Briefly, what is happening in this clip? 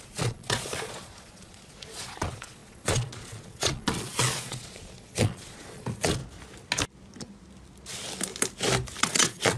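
Hands stretching and kneading slime: a dense, irregular run of sticky crackles and small pops as the slime is pulled apart and folded back.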